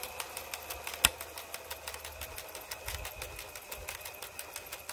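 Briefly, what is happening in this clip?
Universal electric motor turning a railway tachogenerator, slowing down as its speed is turned down: a whine that falls steadily in pitch, over a fast, even mechanical ticking. Two single sharp clicks stand out along the way.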